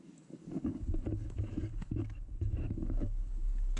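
Low rumble and irregular knocks and rustles on a GoPro's built-in microphone, starting suddenly about half a second in: handling and wind noise as the camera is moved about close to the kitten.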